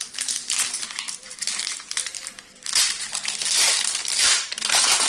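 Foil wrapper of an Upper Deck hockey card pack crinkling and being torn open by hand, with louder rips from about two and a half seconds in.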